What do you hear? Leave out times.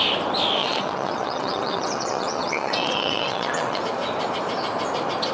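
Songbirds singing and calling.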